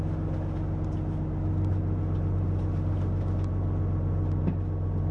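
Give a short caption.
Orion VII diesel-electric hybrid transit bus running, heard on board: a steady whine over a low drone.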